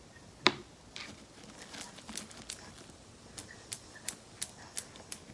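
Sticky slime being pressed and kneaded by hand on a tabletop, giving faint clicks and pops as it sticks and pulls away. One sharper click comes a little under half a second in, then a quick, irregular run of small clicks in the second half.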